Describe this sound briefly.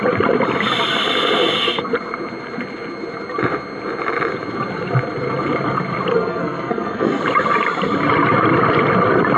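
A scuba diver's regulator breathing underwater, heard through the camera housing.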